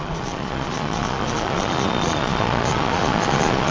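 Whiteboard marker writing on a whiteboard: a faint, irregular run of short strokes as words are written out.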